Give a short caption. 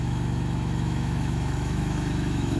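Engine of a tracked stand-on mini skid steer loader running as it is driven and its bucket worked, the note shifting up and down as the load changes.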